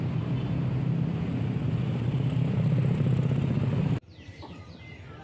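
Motorcycle engine running close by, a steady low drone that cuts off suddenly about four seconds in. Quieter street sound with small birds chirping follows.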